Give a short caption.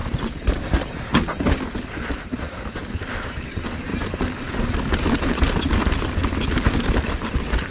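Mountain bike descending rocky dirt singletrack: tyres rumbling over dirt and stones, with frequent clattering knocks and rattles from the bike over roots and rocks, as picked up by a camera mounted on the rider.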